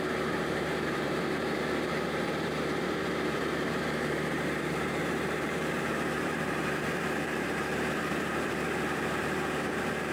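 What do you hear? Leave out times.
Single-engine high-wing light aircraft in cruise: a steady engine and propeller drone heard inside the cabin, holding several steady tones without change.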